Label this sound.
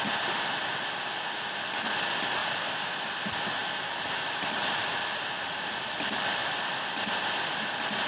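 computer mouse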